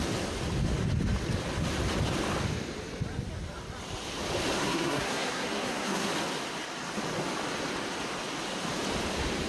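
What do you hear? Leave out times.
Small waves breaking and washing up a sand beach.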